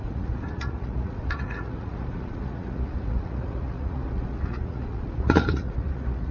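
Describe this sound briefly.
A few light metallic clinks from a brass shower mixer valve with copper pipe stubs being handled, over a steady low background rumble.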